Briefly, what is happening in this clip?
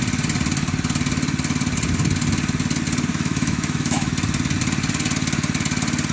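Small gasoline engine of a Woodland Mills HM122 portable bandsaw mill running steadily, with a few sharp clicks and knocks.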